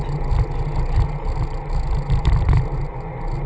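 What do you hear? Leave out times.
Wind buffeting the microphone of a camera on a moving road bike, a loud low rumble that swells and eases throughout, with road and tyre noise under it and a few faint ticks.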